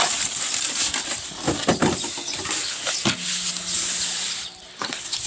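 Thin plastic bag wrapped around a pressure cooker rustling and crinkling as it is handled and pulled open, with a few sharp clicks and knocks of handling.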